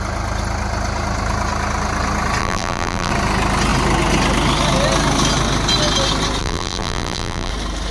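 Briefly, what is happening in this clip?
Swaraj 744 XT tractor's three-cylinder diesel engine working hard, pulling a heavily loaded trailer so that the front wheels lift off the road.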